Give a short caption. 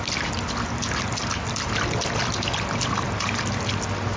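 Water from an inflatable octopus sprinkler splash mat spraying and pattering down onto the mat and grass: a steady trickling with many small irregular splashes.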